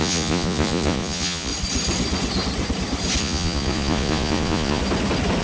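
Steam traction engine running under load while belted to a sawmill: a loud, fast, even working beat over a steady low hum. A thin high whine comes and goes.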